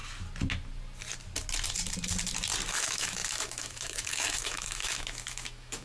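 Foil wrapper of a Panini Certified Football trading-card pack being torn open and crinkled: a dense run of crackling from about a second in, thinning out near the end.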